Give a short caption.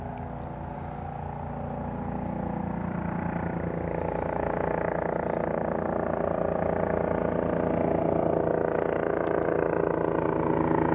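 Twin-engine rescue helicopter approaching.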